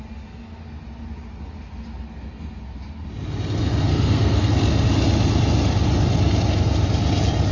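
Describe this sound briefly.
Diesel freight train passing close.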